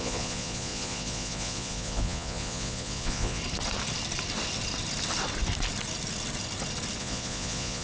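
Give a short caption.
Motor-driven K'nex plastic model V8 engine running steadily, its cranks, pistons and gears turning with an even mechanical whirr.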